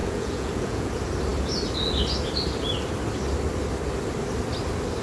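Honey bees from an opened hive humming steadily, with a bird singing a short chirping phrase about two seconds in.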